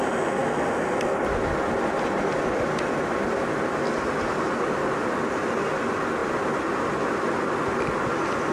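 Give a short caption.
Steady hum and hiss of room noise, with a few faint steady tones and no distinct events.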